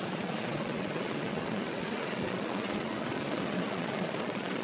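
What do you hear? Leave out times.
Helicopter hovering low with a water bucket slung beneath it, its rotor and turbine engine running as a loud, steady din.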